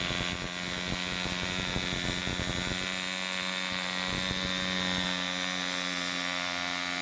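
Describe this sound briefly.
Small single-cylinder model airplane diesel engine running on a test stand with a loud, high buzzing note.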